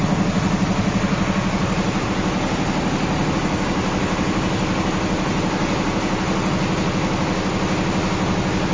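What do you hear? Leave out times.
An engine running steadily, a constant low hum that keeps the same speed throughout.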